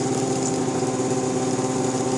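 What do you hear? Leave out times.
Snowmobile engine running steadily while riding, its pitch wavering slightly with the throttle.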